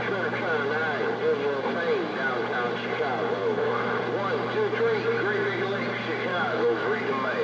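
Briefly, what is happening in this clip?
A distant CB station's voice coming in over skip through a Galaxy CB radio's speaker, garbled and wavering under static and a steady low hum. It is the other station answering the call.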